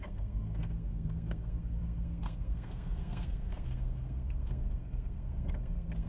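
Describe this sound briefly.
Toyota Land Cruiser KZJ78's 1KZ-T 3.0-litre turbo-diesel engine pulling the truck along a rough dirt track, heard from inside the cabin, its note rising and falling. Frequent knocks and rattles come through as it goes over bumps.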